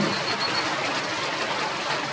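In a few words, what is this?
outdoor ambience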